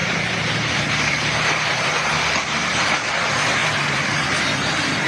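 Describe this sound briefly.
A helicopter's engine and rotor running steadily over city background noise, heard through amateur footage being played back.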